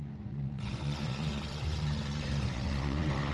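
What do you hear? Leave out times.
Demolition derby car engines revving hard, their pitch rising and falling again and again as several cars accelerate and back off.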